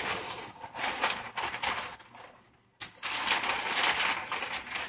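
Brown kraft wrapping paper rustling and crinkling as it is unrolled and peeled back from a rolled poster print, in uneven bursts; it dies away just before three seconds in, then starts again suddenly and louder.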